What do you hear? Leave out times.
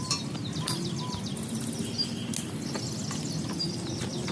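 Small fire of pine twigs and damp leaves burning in a metal fire pit.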